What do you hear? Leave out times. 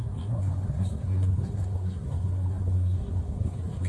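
Low rumbling hum that swells and fades unevenly, with faint crisp clicks of a cat crunching dry kibble from a bowl.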